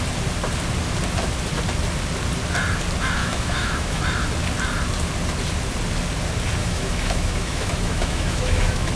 West Point Grey Academy, Vancouver, BC, Canada - Rivière atmosphérique
Une pluie constante consume les dernières traces de glace, résidu d'un Noël anormalement blanc.